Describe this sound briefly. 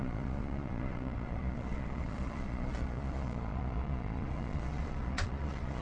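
Deutz-Fahr 8280 TTV tractor's six-cylinder engine and CVT driveline running steadily, heard from inside the cab as the tractor moves and shuttles direction without stopping.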